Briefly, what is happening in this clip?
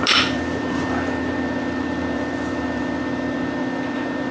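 MIG welder welding the 1966 Mustang's quarter-panel seam back together.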